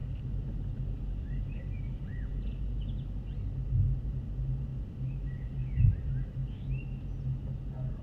Kelmė, Lithuania, abandoned house
abandoned building where in 1944-1953 were tortured lithuanian resistents. contact microphones